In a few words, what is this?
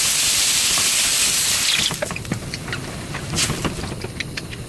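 frying food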